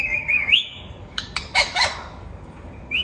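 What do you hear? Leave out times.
Rose-ringed parakeet calling.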